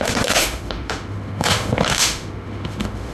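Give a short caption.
Thin clear plastic cups being handled and worked: irregular clicks, knocks and short crinkling bursts of plastic, with small taps on the stone slab.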